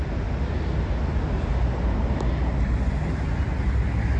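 Steady street traffic noise, a low rumble, with a single sharp click about halfway through.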